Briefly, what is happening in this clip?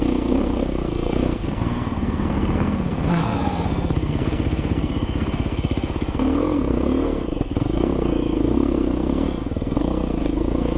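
Dirt bike engine running under load on a rough trail, its revs rising and falling continually as the rider works the throttle.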